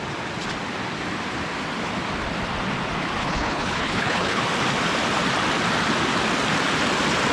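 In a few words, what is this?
creek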